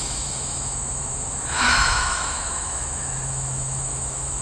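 Steady high-pitched chorus of summer insects, with a brief soft whoosh of noise about two seconds in.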